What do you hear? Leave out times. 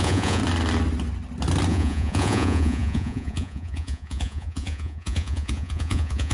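Harley-Davidson Shovelhead V-twin running through open drag pipes.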